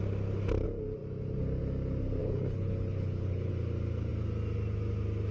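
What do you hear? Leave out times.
Porsche sports car's flat engine and exhaust under hard acceleration, the revs climbing again and again, with a brief sharp break at each upshift.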